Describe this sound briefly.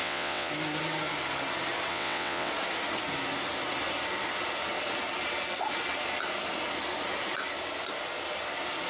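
Steady whooshing noise, like air blowing, with a few light clicks of a fork against the plate.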